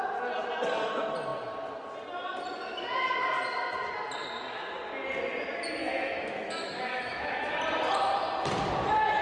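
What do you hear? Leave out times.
A handball bouncing on a sports-hall court during play, with players' voices calling over it.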